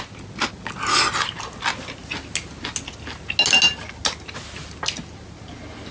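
A person chewing food with soft crunches, amid scattered small clicks and taps at the table; a brief louder clatter comes about three and a half seconds in.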